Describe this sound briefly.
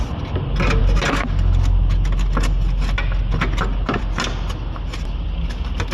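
Hand ratchet and socket clicking and clinking on car underbody bolts, over a steady low hum.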